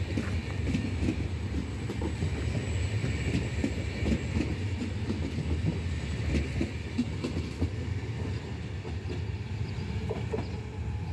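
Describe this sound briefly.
A Vivalto double-deck passenger train, hauled by an E464 electric locomotive, passing at close range with a steady rumble of wheels on rail.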